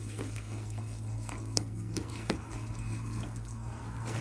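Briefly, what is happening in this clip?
Hands splashing and stirring water in a wide basin, mixing in white powder, with scattered soft splashes and rustles.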